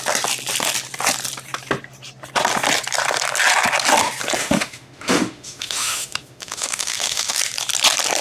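Plastic wrapping on a sealed box of hockey cards and its packs crinkling and tearing as it is ripped open by hand, in several bouts, stopping shortly before the end.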